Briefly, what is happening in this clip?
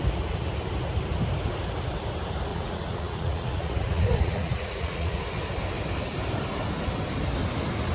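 Large waterfall rushing steadily into its plunge pool: a dense, even rush of water.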